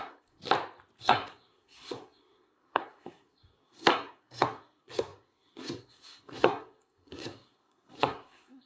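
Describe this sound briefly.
Kitchen knife chopping raw lamb and fat on a wooden cutting board.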